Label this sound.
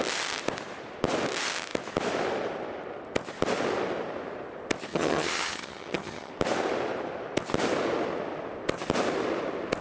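firework battery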